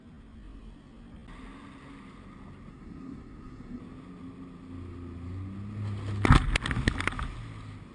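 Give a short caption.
Sea-Doo RXT 260iS jet ski engine running, its pitch rising and falling as the throttle is worked. Loud thumps and splashing as the hull slams over waves.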